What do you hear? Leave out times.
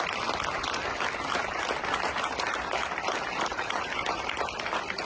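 A large crowd applauding steadily for a coffin.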